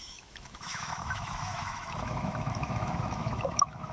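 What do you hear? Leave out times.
Scuba diver breathing through a regulator underwater: a hiss on each inhale.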